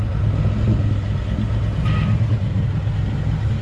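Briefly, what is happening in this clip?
Speedboat outboard motors running as the boat manoeuvres off a pontoon and accelerates away, a steady low engine drone.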